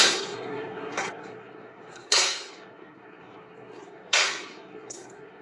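Staple gun firing three sharp snaps about two seconds apart, tacking down the low-voltage wire for a garage door opener's wall console. There are a couple of lighter clicks in between, and a steady faint hum underneath.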